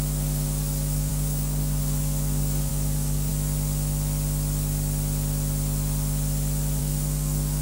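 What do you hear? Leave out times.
Steady electrical mains hum with a faint hiss above it; no other sound.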